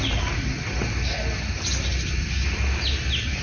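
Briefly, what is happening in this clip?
Outdoor ambience of a low steady rumble of wind on the microphone, with small birds giving several faint, short falling chirps.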